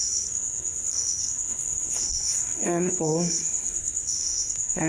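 Crickets trilling steadily in a high-pitched, pulsing chirr.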